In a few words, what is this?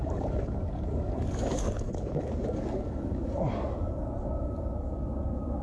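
boat motor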